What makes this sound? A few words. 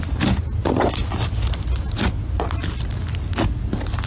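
slime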